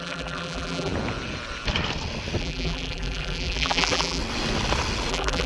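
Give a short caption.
Mountain bike riding fast down a dirt forest trail: wind buffeting the camera microphone over the rumble of tyres rolling on the ground.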